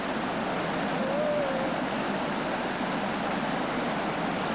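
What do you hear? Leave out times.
Rushing mountain stream cascading over rocks: a steady, loud rush of white water.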